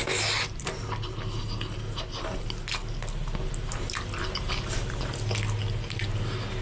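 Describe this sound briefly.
Close-miked chewing and wet, sticky mouth sounds of a person eating rice and chicken curry by hand, many small clicks and smacks, over a steady low hum.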